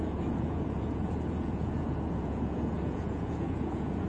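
Steady low rumble inside an airliner's passenger cabin: jet engine and airflow noise, even and unchanging.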